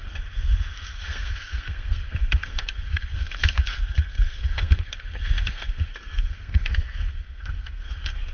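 Ice hockey skate blades scraping and carving the ice in a steady hiss, with sticks and puck clacking on the ice many times, over a low rumble.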